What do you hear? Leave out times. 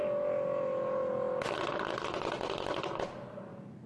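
Livestream Super Chat alert sound.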